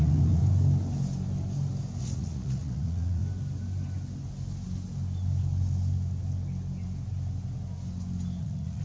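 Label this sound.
motor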